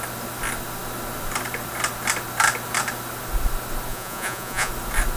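Irregular sharp clicks of a computer mouse, about nine spread over a few seconds, over a steady low electrical hum.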